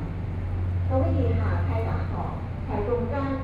broadcasting sound in the station, Dialogue between tourists, From the platform via underpass, Go to the exit of the station, Binaural recordings, Zoom H4n+ Soundman OKM II
15 January, ~14:00